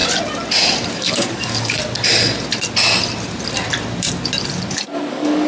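Hand swishing and rubbing mixed lentils, rice and nuts in water in a stainless steel bowl to wash them, making faint irregular splashes and squishes. The splashing stops about four and a half seconds in.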